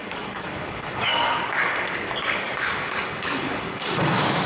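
Table tennis doubles rally: quick clicks of the ball off paddles and table, with short high squeaks from players' shoes on the court floor. A louder burst of noise near the end, as the point finishes.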